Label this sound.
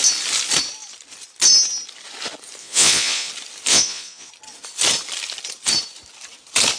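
wood chopping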